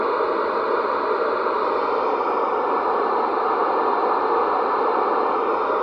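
CB radio static: a steady hiss from the radio's speaker between transmissions, with no voice on the channel.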